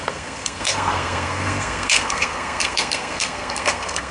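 King crab shell cracking and snapping as a spiny leg is broken and pulled apart by hand: a scattered series of sharp clicks and crackles, the loudest about one and two seconds in.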